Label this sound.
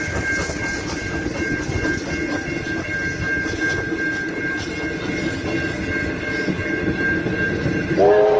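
steam train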